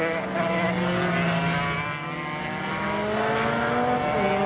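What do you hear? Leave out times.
Several racing motorcycles passing one after another, their engines revving up in repeated rising sweeps as they shift through the gears.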